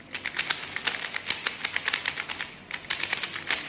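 QiYi Thunderclap V2 3x3 speed cube being turned quickly by hand: a rapid run of plastic clicks as the layers snap round, with a brief pause a little before three seconds in.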